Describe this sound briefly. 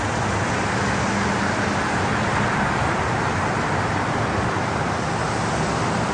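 Steady city traffic noise.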